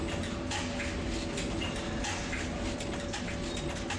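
Machinery in an automated electric-motor stator assembly cell running: a steady hum with a held tone, broken by irregular short hisses and clicks.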